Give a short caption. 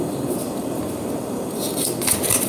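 Yu-Gi-Oh trading cards sliding against one another as a stack is thumbed through by hand.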